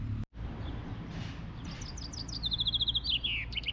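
A songbird singing one phrase: a quick run of short repeated notes stepping down in pitch, ending in a fast downward flourish and a few closing notes, over a steady low rumble.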